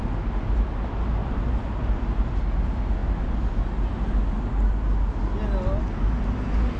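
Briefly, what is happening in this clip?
City street traffic noise: a steady rumble of road traffic with a heavy, deep rumble underneath, heard while walking along the roadside.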